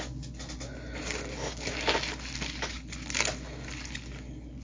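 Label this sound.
plastic wrapping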